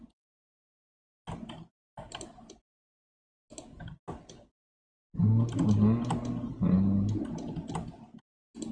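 Computer keyboard and mouse clicks in short bursts, each cut off abruptly so there is dead silence between them. From just past halfway, a louder low pitched hum lasts about three seconds.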